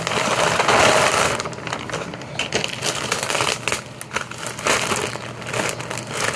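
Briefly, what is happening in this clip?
Tissue paper and a clear plastic bag crinkling and rustling as they are handled and pulled open.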